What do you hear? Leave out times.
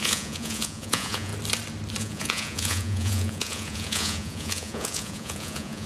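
Blocks of fresh and reformed gym chalk crushed and crumbled by hand, giving a rapid, irregular run of dry crunches and crackles as the chalk breaks into chunks and powder.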